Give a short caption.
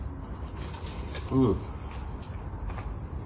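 A compound bow is shot: a sharp snap of the string on release.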